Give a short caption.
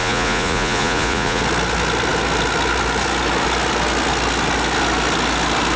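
Tractor engine running steadily.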